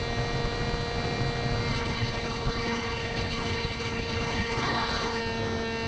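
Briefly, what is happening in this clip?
Skyjet RC plane's electric pusher motor and propeller in flight, heard from a camera mounted on the airframe: a steady whine with many overtones over a rush of wind.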